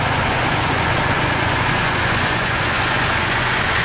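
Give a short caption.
Vintage tractor engine running steadily while pulling a plough through stubble.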